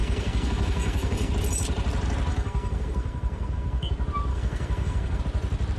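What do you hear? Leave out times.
Single-cylinder motorcycle engine idling steadily.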